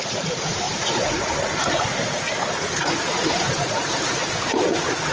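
Water running and trickling steadily, with scattered light splashes and ticks. About four and a half seconds in comes one sharp, louder splash as a long-handled tool is driven into the water against the beaver debris at the culvert mouth.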